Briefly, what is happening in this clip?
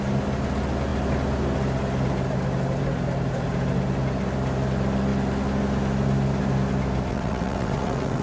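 Off-road 4x4's engine running under load while working through deep mud.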